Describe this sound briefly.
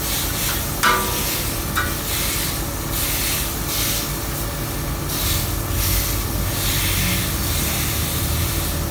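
Meat sizzling on a steel flat-top griddle.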